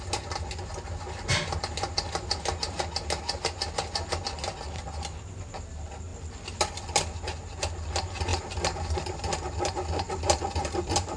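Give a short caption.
Mango pulp being rubbed by hand through a stainless-steel mesh strainer into a steel bowl.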